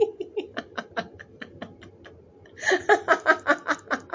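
A woman laughing: a run of short laughs that trails off over the first two seconds, then a fresh burst of laughter about three seconds in.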